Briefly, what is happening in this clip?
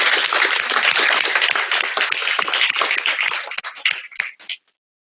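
An audience applauding.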